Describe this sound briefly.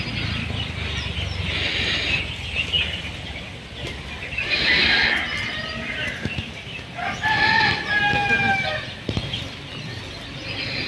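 Outdoor ambience.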